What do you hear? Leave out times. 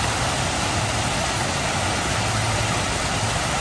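Steady rush of water splashing from a tiered fountain's spouts and cascades, with a chorus of cicadas singing along with it.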